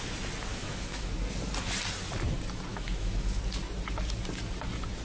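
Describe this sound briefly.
A cat pawing and batting a small plastic bottle on carpet.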